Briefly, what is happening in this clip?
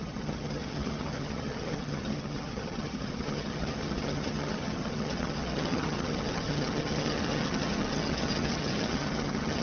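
Heavy rain drumming on the roof and windshield of a stationary car, heard from inside the cabin as a steady, dense hiss over a low rumble.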